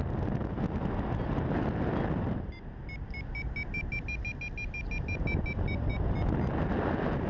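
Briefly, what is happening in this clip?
Wind buffeting the camera's microphone in flight, loud and steady.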